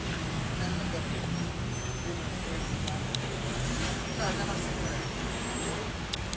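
City street ambience: a steady hum of road traffic with people talking in the background.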